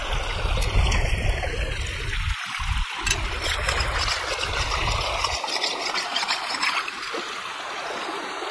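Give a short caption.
Shallow stream running over rocks: a faint, steady trickle and babble of water.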